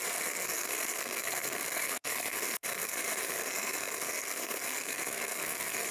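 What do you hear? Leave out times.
Gasless flux-core wire-feed welding arc on thin steel sheet.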